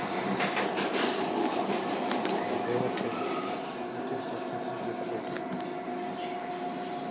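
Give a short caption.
Inside a moving CPTM Série 2000 electric multiple unit.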